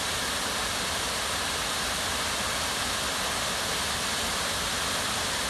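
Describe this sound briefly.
Muddy flash-flood water rushing across a desert riverbed and pouring over a bank ledge into the channel below: a steady, even rush of water.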